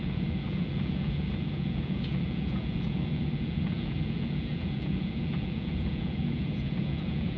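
Boeing 737-800 cabin noise while taxiing: the steady low rumble of its CFM56 engines at low thrust, with a faint high whine above it, heard from inside the cabin.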